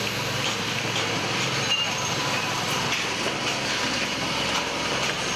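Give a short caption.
Building-site noise: irregular knocks and clanks of tools on metal and wood over a steady low machine hum.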